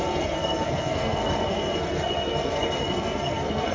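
Class 66 diesel-electric locomotive's two-stroke V12 engine running steadily as it pulls along the platform, with a low pulsing beat and a thin steady whine above it.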